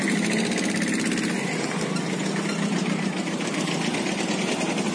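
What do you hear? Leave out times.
Motorcycle engine running at low speed.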